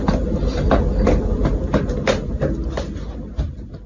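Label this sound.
clicks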